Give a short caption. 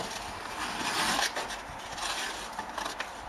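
Ice skate blades scraping and carving across rink ice, with sharp clacks of a hockey stick striking the puck and knocks of the puck hitting the boards or net.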